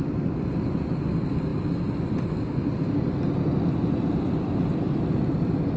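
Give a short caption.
Steady low roar of a passenger jet heard inside the cabin.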